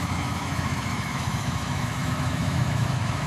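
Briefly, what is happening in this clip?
Diesel engine of an Inari crawler combine harvester running steadily as the machine drives on its tracks.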